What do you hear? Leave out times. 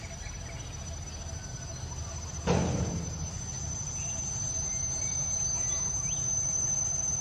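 Steady high-pitched drone of insects, with a few faint short chirps.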